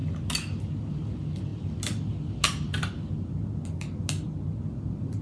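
Irregular small clicks and taps, about eight of them, the sharpest about two and a half seconds in: hand-held craft materials being handled and set against each other at a desk.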